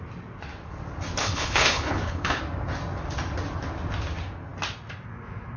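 Hands handling small household objects: a run of short rustling scrapes, loudest about one and a half seconds in, then a few fainter ones and a single sharp click near the end.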